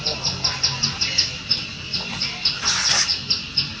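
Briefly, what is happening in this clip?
Insects chirping.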